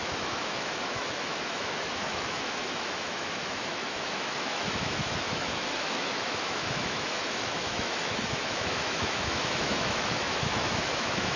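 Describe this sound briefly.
Typhoon rain and wind: a steady hiss of heavy rain.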